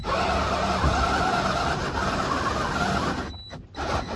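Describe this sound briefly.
A drill boring a 1-1/2 inch hole in a 2x4 with a Forstner bit.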